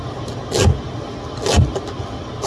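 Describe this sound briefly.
Chef's knife chopping celery on a plastic cutting board: sharp knocks of the blade striking the board.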